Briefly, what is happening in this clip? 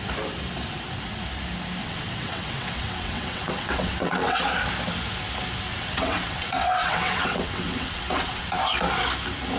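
Potato cubes frying in oil in a nonstick frying pan, a steady sizzle.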